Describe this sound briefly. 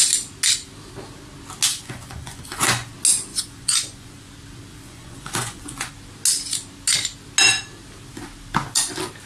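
Metal spoon clinking and scraping against a glass bowl and a spread tub as dabs of butter or margarine are put onto apple quarters. The clinks are short and irregular, a few of them ringing briefly.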